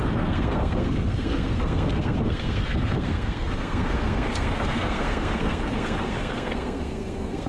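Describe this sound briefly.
Wind buffeting the microphone over the noise of a mountain bike descending a rough downhill trail.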